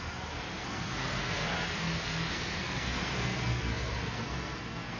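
Steady low rumble of road traffic, with engines droning as vehicles pass.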